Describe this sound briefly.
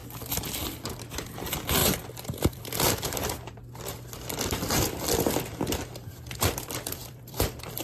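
Brown wrapping paper being torn and crumpled off a taped cardboard box, in irregular rustles and sharp rips.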